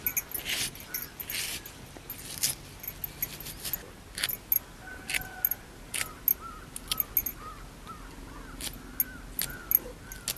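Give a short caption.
Green chillies and onions being cut on an iron boti blade, a series of sharp clicks.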